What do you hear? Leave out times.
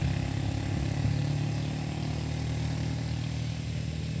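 Small battery-powered air pump clipped to a bucket, humming steadily as it aerates the water for live bait fish.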